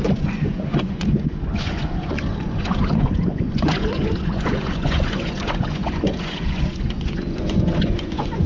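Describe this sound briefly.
Wind buffeting the microphone and water lapping against the hull of a small boat, with scattered short clicks and knocks.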